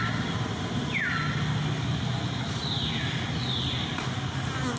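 An animal's high calls, four short descending slides in pitch, coming about a second apart, over a steady low hum.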